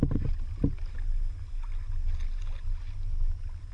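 Steady low rumble of a fishing boat on open water, with a short knock about a second in.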